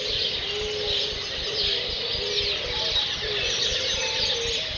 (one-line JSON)
{"title": "LM Coronel Segui, Provincia de Buenos Aires, Argentina - Very early in the morning, only sounds, no traffic much less humans", "date": "2021-10-12 17:04:00", "description": "October 12th beautiful morning, dawn and birds. Mud birds. Lambs. No traffic. Only Sounds", "latitude": "-34.88", "longitude": "-60.43", "altitude": "63", "timezone": "America/Argentina/Buenos_Aires"}